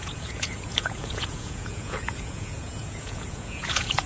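Light sloshing and small splashes of shallow muddy water as a wading boy's feet and the tail of the large fish he is holding move in it, with a cluster of splashes near the end, over a steady background hiss.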